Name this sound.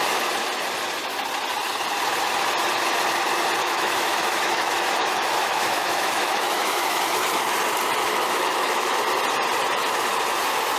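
diesel engine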